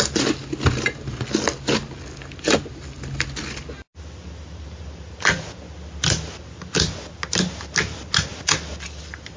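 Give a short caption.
Slime being squeezed, stretched and poked by hand.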